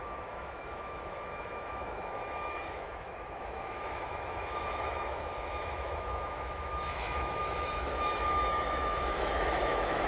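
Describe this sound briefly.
Airbus A320 jet engines whining at low power as the airliner taxis past.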